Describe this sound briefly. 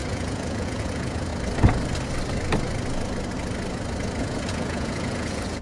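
Steady low outdoor background rumble, like street ambience.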